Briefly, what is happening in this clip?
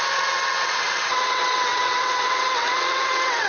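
Ryobi electric chainsaw whining up to speed and running at a steady high pitch as it cuts into a small tree trunk, the pitch shifting slightly under load.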